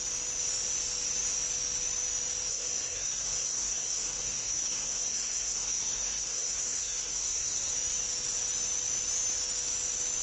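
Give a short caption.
A machine running steadily with a loud high-pitched whine that wavers slightly, over a lower steady hum and hiss.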